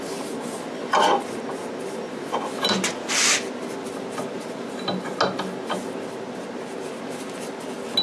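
A few light clicks and knocks of steel rifle parts being handled and set down on a metal workbench, with a short rubbing swish about three seconds in, over a faint steady hum.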